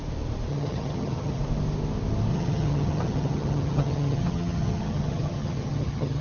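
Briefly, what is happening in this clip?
Motorhome engine running as the van drives slowly, heard from inside the cab, over a low road rumble.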